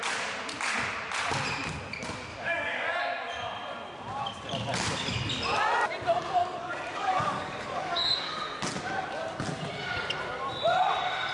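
Indoor volleyball rally: sharp ball hits and thumps, with players shouting and calling out, echoing around a large sports hall.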